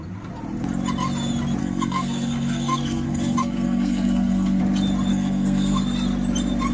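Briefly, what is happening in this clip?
A vehicle engine running steadily, with short squeaks and clicks from a boat trailer's hand winch being cranked as the boat is pulled onto the trailer.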